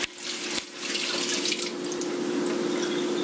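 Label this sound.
water tap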